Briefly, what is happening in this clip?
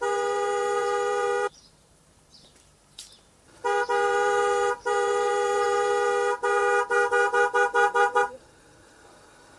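Two-tone car horn honked to get a gate opened: long blasts, each round ending in a run of quick toots, three rounds with pauses between. Faint bird chirps between the first blasts.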